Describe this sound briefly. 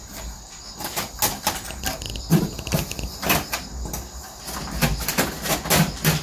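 Scattered knocks, taps and scratches of kittens' paws and claws on wooden pallet slats as two kittens clamber and paw at each other, coming irregularly with a few sharper knocks among the lighter taps.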